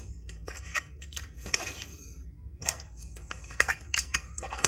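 Small clear plastic containers being picked up and set down on a tabletop: an uneven scatter of light plastic clicks and taps with soft handling noise.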